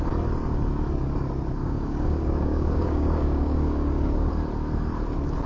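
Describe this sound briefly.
Dual-sport motorcycle engine running under load as the bike climbs a rocky dirt trail, its note rising and falling with the throttle, heard close up from the handlebars.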